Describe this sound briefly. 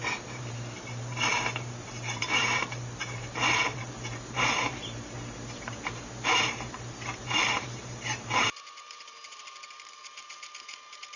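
Hand jeweler's saw cutting through sheet metal, each stroke a short rasp, over a low steady hum.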